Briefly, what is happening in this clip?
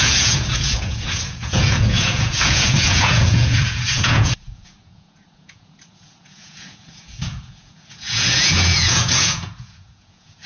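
Power drill driving screws through corrugated sheet-metal wall panels.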